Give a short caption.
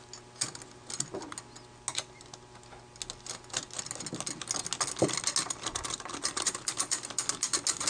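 Small metal parts clicking and knocking as they are handled.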